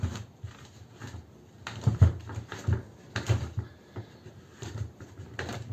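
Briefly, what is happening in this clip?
Plastic hand-pump garden pressure sprayer being pumped up to pressure, a string of uneven pumping strokes with knocks and rubbing of the plunger.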